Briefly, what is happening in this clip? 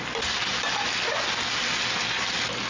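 Ground beef and eggplant sizzling in oil in a frying pan, with a wooden spatula clicking and scraping against the pan as the food is stirred.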